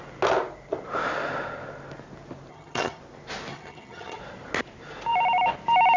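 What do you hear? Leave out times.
A few sharp clicks.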